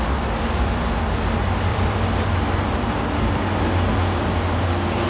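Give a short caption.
Steady low rumbling background noise with an even hiss over it, unchanging throughout.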